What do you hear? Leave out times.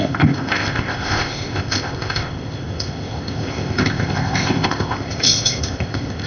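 Small pebbles and plastic toy construction trucks clicking and clattering now and then as they are handled, with scattered sharp clicks spread through the stretch.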